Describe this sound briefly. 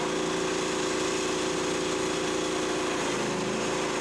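Norwood HD38 portable band sawmill running steadily under load as its band blade cuts lengthwise through a walnut log: a loud, even engine note with the hiss of the cut.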